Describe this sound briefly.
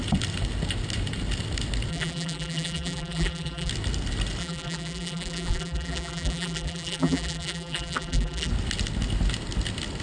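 Underwater ambience: a faint, steady crackle of countless tiny clicks.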